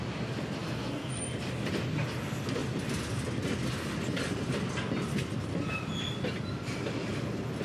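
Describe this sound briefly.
Covered grain hopper cars rolling past on jointed track. The steel wheels rumble and click over the rail joints, with a few short high wheel squeals.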